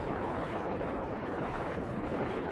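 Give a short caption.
Steady low, rushing wind noise that holds an even level throughout, with no gusts, clicks or tones.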